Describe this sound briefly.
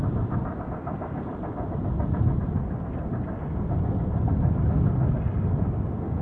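JS-class 2-8-2 steam locomotive working hard, pushing a heavy spoil train up a steep gradient: a continuous, rapid exhaust beat that grows louder through the clip.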